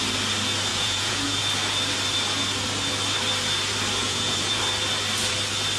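Vacuum cleaner running steadily, a continuous motor noise with a thin high whine.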